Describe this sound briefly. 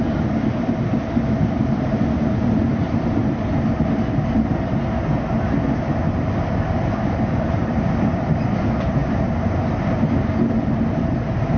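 Driverless two-car rubber-tyred airport people-mover train running steadily through a tunnel on its concrete guideway, heard from inside the car: even rolling noise with a steady motor hum and whine.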